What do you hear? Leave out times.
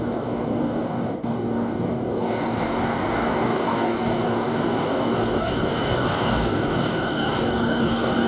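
Electric train running on the station tracks.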